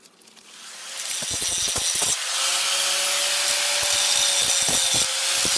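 Angle grinder with a grinding wheel spinning up about half a second in, then running steadily with a high whine as it grinds the cut edges of a heavy-duty steel fence-post bracket to clean them up.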